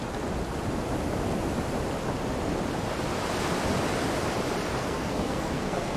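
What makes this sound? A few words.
storm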